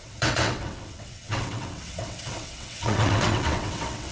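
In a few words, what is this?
cooking utensils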